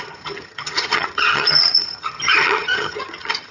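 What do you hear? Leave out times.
Hydraulic floor jack being pumped by its long handle, a few strokes with creaks, squeaks and clanks as it lifts a backhoe hydraulic pump into place.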